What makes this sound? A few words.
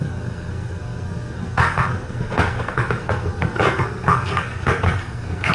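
kitten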